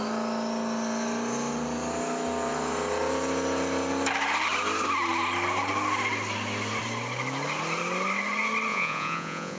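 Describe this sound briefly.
Turbocharged Ford Mustang drag car at high revs with a rising turbo whine.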